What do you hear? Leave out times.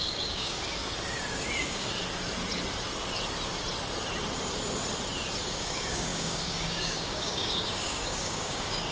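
Outdoor ambience of birds chirping over a steady background hiss.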